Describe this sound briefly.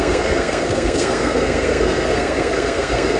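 Steady running noise of a car driving slowly.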